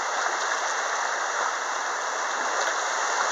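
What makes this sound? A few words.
river rapids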